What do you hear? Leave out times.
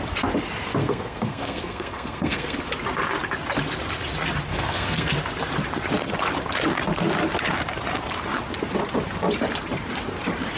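Rain falling, with many scattered sharp drips and clicks.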